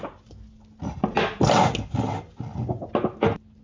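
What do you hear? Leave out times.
Soapy car sponge squeezed by hand, giving wet squelching, crackling squeezes, about four in a row with short pauses between.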